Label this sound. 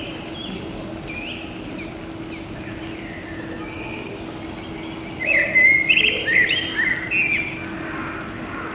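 bird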